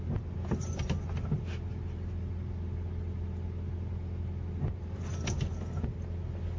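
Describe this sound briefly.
Car engine idling steadily, heard from inside the cabin as a low hum.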